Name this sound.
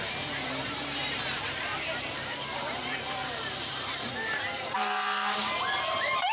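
fire truck siren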